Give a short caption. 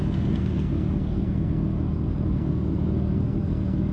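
Aprilia RS250 two-stroke V-twin racing motorcycle engine running.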